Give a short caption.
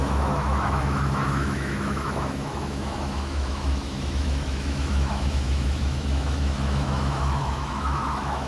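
Automatic car wash machinery working on the car, heard from inside the cabin.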